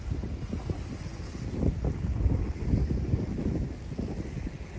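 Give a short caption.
Snowy city street ambience: traffic on a slushy road with wind.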